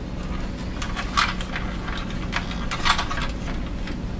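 Light, scattered clicks and taps of plastic parts being handled and fitted together: the dryer's control housing and fascia panel being put back on.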